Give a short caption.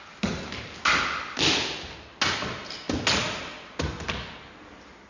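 A Japanese sword cutting through upright practice targets, with severed pieces thudding onto a wooden floor: about nine sharp strikes in quick succession, each ringing out in the hall before the next.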